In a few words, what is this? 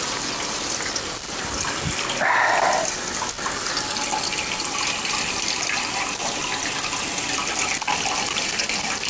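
water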